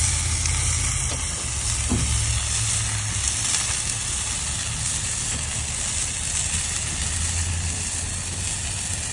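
Meat sizzling as it grills over an open fire, a steady hiss.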